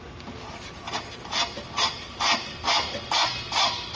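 Gloved hand turning the brass hose coupling on a propane cylinder's valve: a run of about eight rasping rubs, roughly two a second, growing louder from about a second in.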